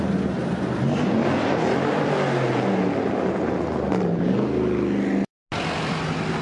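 Vintage pickup truck's engine running as it drives slowly past, its pitch rising and falling gently. The sound drops out completely for a moment near the end, then a vehicle engine is heard again.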